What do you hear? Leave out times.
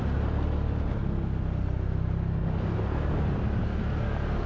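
Can-Am Commander UTV's engine running steadily under load as it drives up a snowy trail.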